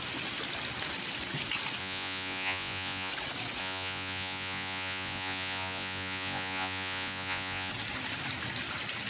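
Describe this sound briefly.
Steady rushing of a fast-flowing river, an even noise with a few faint ticks.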